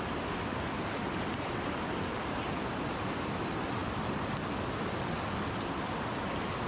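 Rapids of a swollen mountain stream rushing over rocks: a steady, loud wash of white water.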